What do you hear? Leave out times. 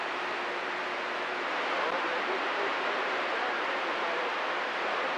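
CB radio receiver hissing with steady band static on an open channel.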